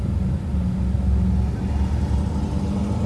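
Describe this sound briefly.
An engine running with a steady low rumble.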